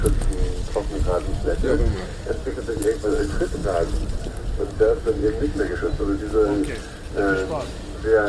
Sendung Radio FSK/Aporee in der Großen Bergstraße. Polizei erscheint und erkundigt sich. Teil 1. - 1.11.2009. 16h
Hamburg, Germany, 1 November